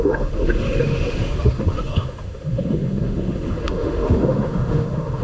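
Muffled low rushing and gurgling of fast-flowing water, heard underwater through a camera housing: the strong current pouring out of a spring cavern.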